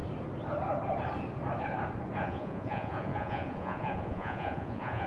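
A dog barking over and over, short yapping barks two to three a second, starting about a second in.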